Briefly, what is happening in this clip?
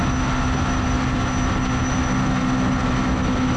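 Mini jet boat's engine running steadily at speed.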